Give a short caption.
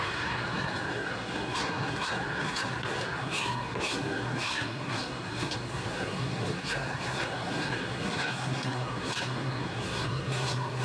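Spoon scraping a hog intestine against a wooden cutting board in repeated irregular strokes, with sharp scrapes and taps of metal on wood, stripping the inner lining to make sausage casing.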